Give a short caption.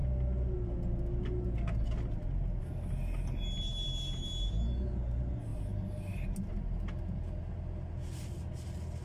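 Front-end loader's diesel engine working hard, heard from inside the cab.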